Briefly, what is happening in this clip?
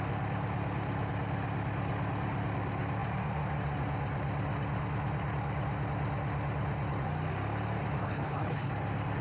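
Riding lawn tractor's engine running steadily while mowing, its pitch stepping up and down a few times.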